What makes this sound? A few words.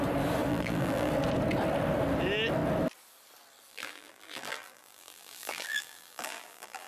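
BMX bike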